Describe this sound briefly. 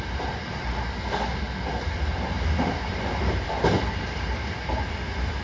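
Hankyu Takarazuka Line train running, heard from inside the car.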